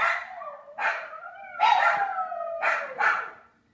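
Havanese dogs howling, a drawn-out cry that slides slowly down in pitch, broken by about five sharp barks. It is the protest of dogs left behind when their owner goes upstairs without them.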